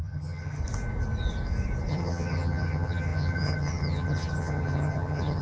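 Outdoor street ambience rising out of silence: a steady low rumble with birds chirping high above it and a thin steady high tone.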